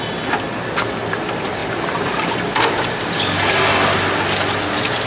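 Water poured from a small plastic bucket over a ceramic toilet bowl, rinsing it clean. A few light knocks come first, the loudest about two and a half seconds in, and the water starts about half a second later and runs on.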